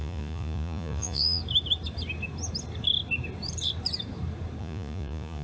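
Blue rock thrush singing one short warbling phrase of varied whistled notes, starting about a second in and lasting about three seconds. A steady low hum runs underneath.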